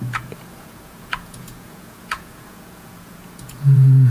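A few sparse clicks at a computer, roughly one a second. Near the end comes a short hummed 'mm' from a man's voice, the loudest sound.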